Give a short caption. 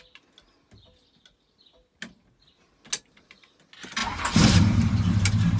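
A few faint clicks.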